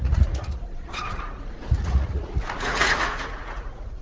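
Dull thumps and rustling from a person climbing down a metal stepladder, in two groups of low knocks with a short rustle near the end.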